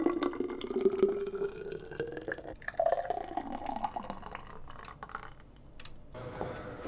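A thick blended blueberry smoothie poured from a blender jar, first into a metal insulated bottle and then into a plastic measuring cup, the pour rising in pitch as each vessel fills.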